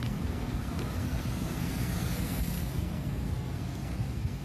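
Low, steady rumble of road traffic.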